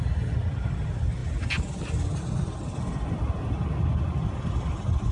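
Engine of a 2000 TUG MA50 airport baggage tractor idling with a steady low rumble. A short click comes about one and a half seconds in and a dull knock near the end.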